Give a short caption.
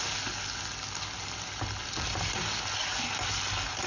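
Onions, green chillies and garlic sizzling in hot oil in a wok, with a metal slotted spoon clinking and scraping against the pan as it stirs.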